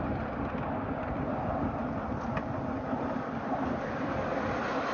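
7¼-inch gauge miniature train running along the track, heard from a riding car: a steady rumble of wheels on rail, with a faint click about halfway through.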